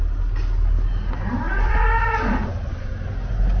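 A cow mooing once, a single call of about a second that rises and falls in pitch, over a steady low rumble.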